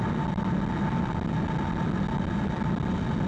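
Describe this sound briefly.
Steady tyre and road noise from a 2020 Hyundai Ioniq Electric cruising at expressway speed, heard from inside the car, with a thin steady whine over it.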